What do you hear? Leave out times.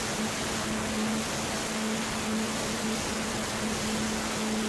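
Model airplane's motor and propeller running at a steady high pitch under loud wind rush, heard from a camera on board in flight.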